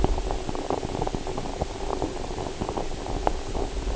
Utena, Lithuania, sound of ice on frozen lake
mics contacted to ice